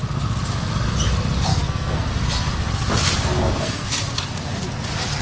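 Steady low rumble of outdoor market background noise, with a few sharp knocks and faint voices.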